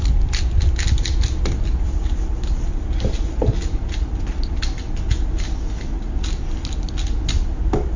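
Clicking of plastic speedcube layers being turned, in quick irregular runs, over a steady low rumble.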